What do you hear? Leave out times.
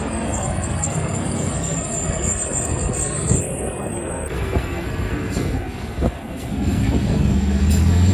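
Heavy diesel trucks in road traffic.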